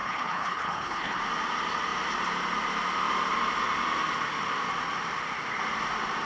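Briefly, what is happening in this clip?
A racing kart's engine running continuously as it laps, its pitch rising and falling a little with throttle.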